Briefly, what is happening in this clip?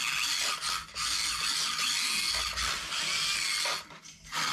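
Kyosho Mini-Z RWD Audi R8 radio-control car's small electric motor and open gearbox whining in repeated bursts as the car is driven in short spurts of throttle.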